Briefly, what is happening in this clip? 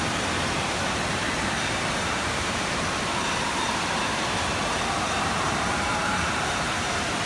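Steady din of an indoor waterpark: rushing and splashing water with faint distant voices of a crowd.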